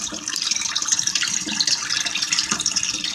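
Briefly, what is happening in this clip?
Steady trickling and splashing water in a turtle tank.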